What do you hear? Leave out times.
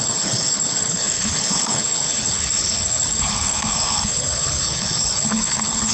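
Insects droning steadily in the forest: a continuous high-pitched buzz.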